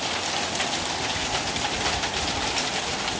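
Heavy hail and rain falling fast and loud, a dense steady patter of countless small hits on the ground and surrounding surfaces.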